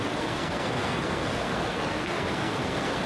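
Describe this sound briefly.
River rapids: fast whitewater rushing and churning over rocks in a steady, unbroken roar.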